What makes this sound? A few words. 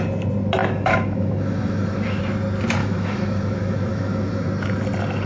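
frying pan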